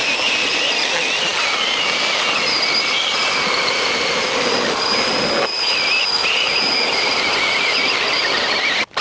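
Two cordless mini chainsaws, a Milwaukee M18 hatchet and a Makita, running together and cutting through an oak slab: a steady, high motor-and-chain whine. It drops out for an instant near the end.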